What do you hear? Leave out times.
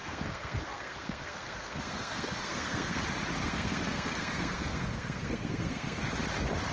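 Small waves washing and breaking in the shallows, a steady rushing hiss, with wind buffeting the microphone in gusty low rumbles.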